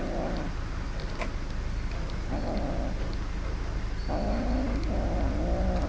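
A kitten growling over its food in four separate bursts while feeding from a shared dish, a food-guarding growl, with faint clicks of eating between them.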